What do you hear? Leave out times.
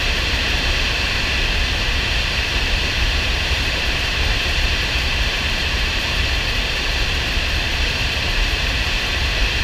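Steady rush of white water pouring over a diversion dam's spillway gates at high flow, with a low rumble beneath.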